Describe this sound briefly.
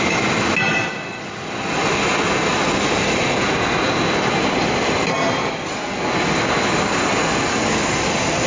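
Double-extruder air bubble film making machine running.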